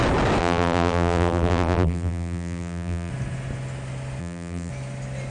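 Strong wind buffeting the microphone, with rushing and breaking waves, on a sailboat in rough sea. About two seconds in the wind noise cuts off sharply as the camera moves behind the cockpit windows, leaving a steady low hum from the boat's engine.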